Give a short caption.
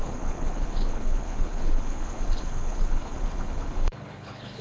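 Layered nature ambience. It opens on a steady high insect buzz over a background hiss.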